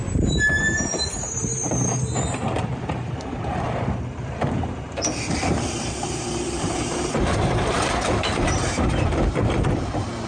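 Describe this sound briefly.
Mack Granite garbage truck's diesel engine running.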